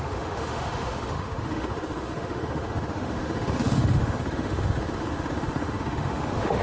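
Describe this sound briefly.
Motorcycle engine running steadily as the bike rides along, a low rumble with road and wind noise.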